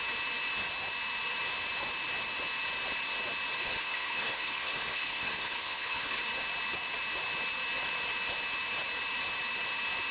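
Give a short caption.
Dremel 4300 rotary tool on a flex shaft, running at speed with a steady high whine, its metal-cutting burr grinding into wood.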